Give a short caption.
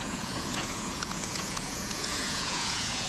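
Aerosol spray-paint can spraying in long, nearly unbroken hissing passes.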